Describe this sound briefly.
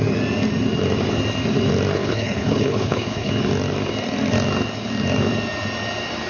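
Electric hand mixer running, its twin beaters working flour into creamed butter-and-egg cake batter in a glass bowl.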